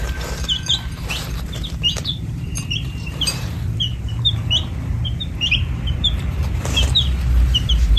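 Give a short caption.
Baby chicks peeping: many short, high chirps in quick succession, over a low rumble.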